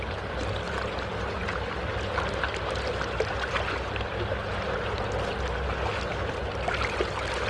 Sürther Leinpfad, Köln, Germany - The humming engine of a barge passing.
Recording a barge passing by, the engine humming as it goes.
(Rode NTG-2, Sound Devices MM-1, Zoom H5)